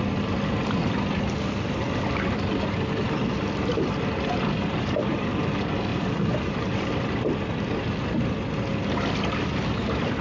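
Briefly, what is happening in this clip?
Small boat's outboard motor running with a steady hum, water washing against the hull, and a few short sharp clicks.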